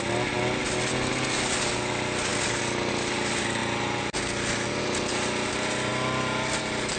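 Wild Badger 52cc two-stroke brush cutter running steadily while cutting through tall brush, with a sudden brief drop-out just past halfway.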